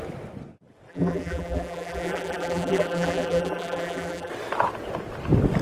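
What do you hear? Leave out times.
Choppy sea washing against a rocky shore, with strong wind buffeting the microphone.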